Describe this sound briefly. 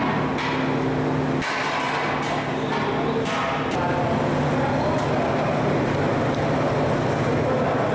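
Steady rushing noise of large gas burners firing under big cooking pots.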